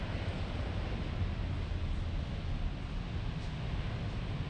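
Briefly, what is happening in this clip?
Steady noise of ocean surf and wind.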